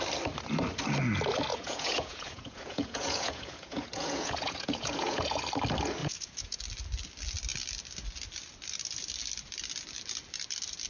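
Handheld pump water filter being worked, with water trickling and splashing into a collapsible MSR water bag. About six seconds in this gives way to a gusty hiss of wind on the microphone.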